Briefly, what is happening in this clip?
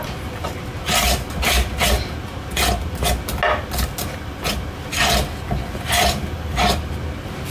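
Metal spoon scraping the white pith out of a halved bitter gourd, the part where its bitterness collects: short scraping strokes in uneven bursts with pauses, a few of them much louder.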